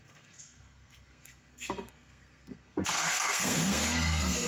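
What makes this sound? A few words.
car engine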